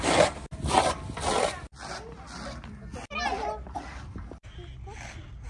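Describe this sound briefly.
Hand-cranked chaff cutter with an iron flywheel chopping green fodder.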